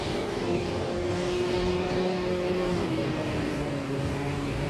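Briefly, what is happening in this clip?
Diesel semi-trucks (tractor-trailers) passing close by on the road, with their engines running under load and tyre noise from the traffic. The engine note drops in steps a few times.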